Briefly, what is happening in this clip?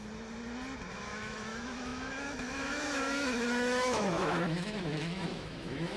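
Hyundai i20 WRC rally car's turbocharged 1.6-litre four-cylinder engine revving hard as it laps the course. Its pitch climbs and drops again and again through gear changes and lifts for corners.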